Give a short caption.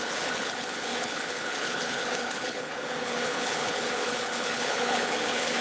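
Band saw ripping lengthwise through a log fed on a Little Ripper sawmill sled: a steady cutting sound over the saw's hum.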